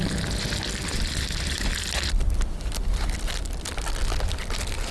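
Irregular crunching and crackling over a steady low rumble, with scattered sharp clicks. The high hiss thins out a little after two seconds.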